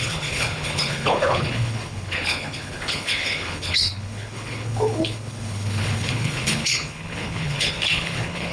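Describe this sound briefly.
Pet parrots making scattered sharp clicks and short squeaky chirps over a low background hum.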